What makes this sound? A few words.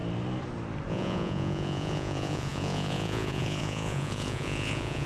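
truck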